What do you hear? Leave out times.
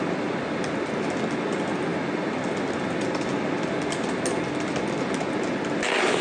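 Handling noises of a laptop being packed into a felt sleeve: scattered light clicks and knocks.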